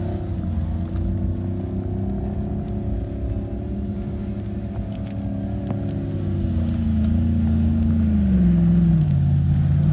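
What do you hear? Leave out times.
Vehicle engines revving hard and holding high revs under load while a stuck box truck is towed out of deep snow by strap.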